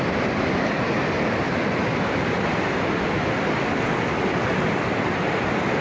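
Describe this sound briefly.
Steady, even rush of flowing stream water.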